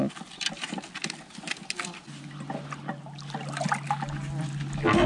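Small scattered ticks and light knocks around a plastic kayak on calm water, with a steady low hum setting in about two seconds in and one short louder grunt-like sound near the end.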